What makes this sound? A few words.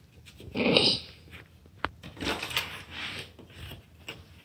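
staple gun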